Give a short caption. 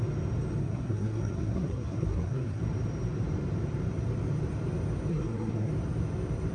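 Steady jet-airliner cabin noise inside a Boeing 777: a loud, even rumble of engines and airflow, with a faint steady high tone above it.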